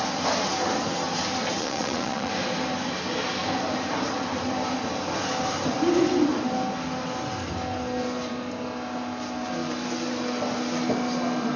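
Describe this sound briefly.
Traction lift car travelling through its shaft at full speed, heard from on top of the car: a steady mechanical rumble and rattle with a running motor hum.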